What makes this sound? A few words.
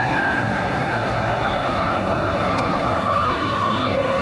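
siren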